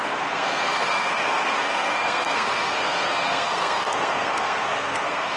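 Steady rushing roar of heavy ocean surf breaking. A faint high whine, likely from a jet ski motor, runs from about one to nearly three and a half seconds in.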